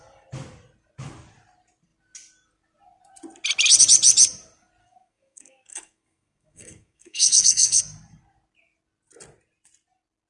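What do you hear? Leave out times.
Caged flamboyan songbird singing its rapid rattling 'ngebren' trill.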